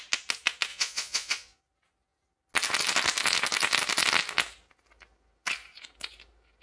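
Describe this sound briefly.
Plastic surprise egg with small toys inside being handled.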